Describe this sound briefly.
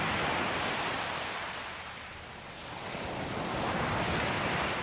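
Sea waves washing onto a shore.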